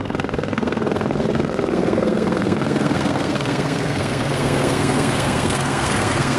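Helicopter flying overhead carrying an underslung load on a sling line, its rotor blades chopping rapidly. It grows loudest about one and a half seconds in, then eases off a little as it passes.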